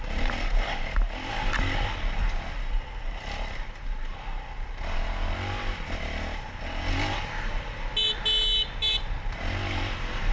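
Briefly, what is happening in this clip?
Dirt bike engine running along a rough trail, its pitch rising and falling as the throttle is worked, with rattles and knocks from bumps.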